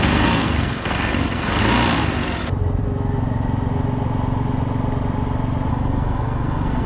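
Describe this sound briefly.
LML 200 scooter engine.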